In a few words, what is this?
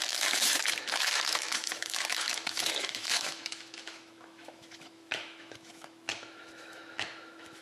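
card pack wrapper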